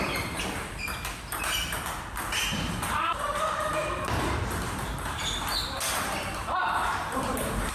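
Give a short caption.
Table tennis ball being hit back and forth with rubber paddles and bouncing on the table in rallies: a quick run of sharp ticks, in a reverberant hall. People's voices come in at times.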